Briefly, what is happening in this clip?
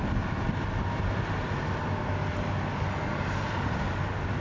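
Heavy diesel truck engine running steadily.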